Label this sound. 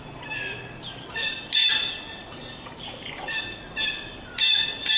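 bird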